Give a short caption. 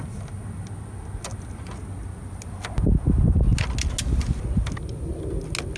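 Small metal clicks and rustling from hands handling wires and a wire cutter and stripper.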